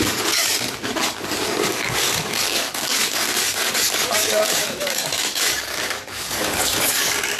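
Cardboard box and foam packing rustling, scraping and knocking as a packed pressure washer and its power cord are worked out of the box by hand.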